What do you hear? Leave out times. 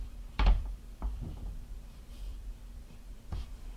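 Knocks and taps of an iPad and other objects being handled on a desk.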